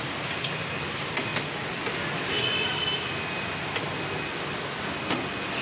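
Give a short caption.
Utensils clinking: metal tongs and ladles tapping ceramic bowls and steel pots in a street-food kitchen, many sharp clicks over a loud, steady low rumble.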